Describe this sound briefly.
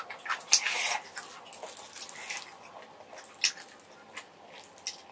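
Close-up eating sounds of someone gnawing and sucking on sauce-covered chicken feet and rice cakes: irregular wet smacks and clicks of lips and teeth.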